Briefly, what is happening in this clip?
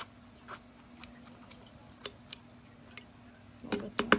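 Metal spoon scraping soft avocado flesh out of the skin in a run of short scrapes and clicks.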